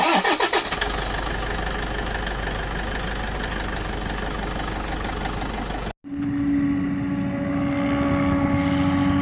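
A few quick downward sweeps, then steady engine noise; after a brief dropout about six seconds in, the steady drone of a John Deere self-propelled forage harvester chopping maize, a hum with held tones.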